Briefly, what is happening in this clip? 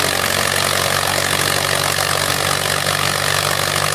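Antique biplane's inline engine running steadily with its propeller turning.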